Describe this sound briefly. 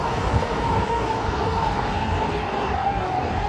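Train running, a steady rumble with a faint whine that slowly falls in pitch.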